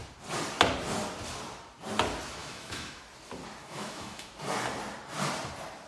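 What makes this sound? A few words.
squeegee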